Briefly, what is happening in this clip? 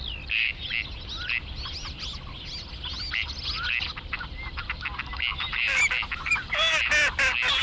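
A flock of waterfowl calling: many overlapping honks and quacks, one after another without a break.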